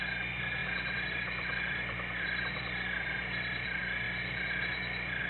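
Night insects chirping steadily in a faint, even chorus, over a low steady hum. No explosion or boom is heard.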